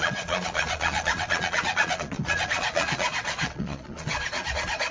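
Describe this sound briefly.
Hacksaw sawing back and forth through a coiled steel cable bike lock, its blade through the plastic coating and into the metal strands: a steady rhythmic rasp of strokes.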